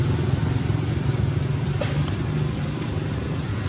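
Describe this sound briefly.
A steady low rumble of an engine running.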